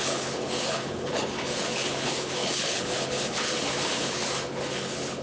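Paper towel rubbing a thin coat of vegetable oil around the inside of a Lodge cast iron skillet, a dry scrubbing swish in quick repeated strokes, about two or three a second, as the pan is seasoned.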